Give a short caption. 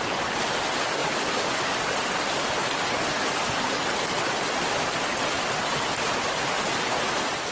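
Steady rushing of a stream's running water.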